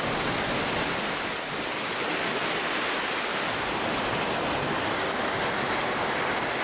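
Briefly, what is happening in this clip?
Sea surf washing over a rocky shore, swelling and easing.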